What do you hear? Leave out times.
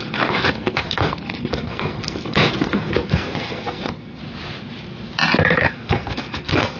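Packing tape being torn and peeled off a cardboard shipping box, with irregular scratching, clicks and crinkling of cardboard as the box is handled and its flaps are pulled open.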